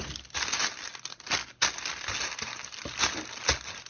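Plastic packets of craft add-ins, such as pom-poms, crinkling and rustling as they are shuffled around a table by hand, with irregular sharp crackles.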